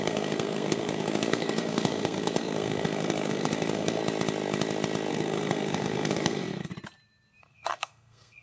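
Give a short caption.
Husqvarna 272 two-stroke chainsaw running at a steady speed out of the wood.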